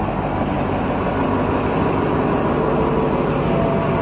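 Alsthom diesel-electric locomotive 4401 running loudly as it passes close by along the platform, its diesel engine rumbling steadily at the head of a passenger train.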